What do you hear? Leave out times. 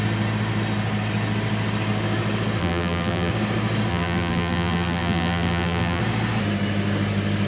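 Tractor-loader-backhoe's diesel engine running as the machine drives, heard from inside its cab.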